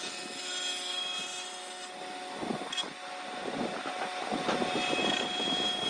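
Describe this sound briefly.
Combination jointer-thicknesser planer running with a steady whine from its cutter head while wooden boards are planed, the cutting noise rising and falling as the wood passes the knives. The sound changes abruptly several times.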